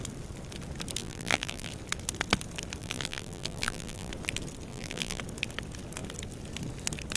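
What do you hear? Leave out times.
Irregular crackling: many sharp clicks and pops over a steady hiss.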